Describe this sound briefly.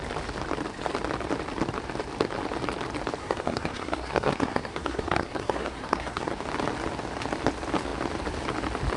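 Steady rain falling on a concrete lane covered in a thin sheet of water, a dense hiss of countless drops splashing on the wet surface.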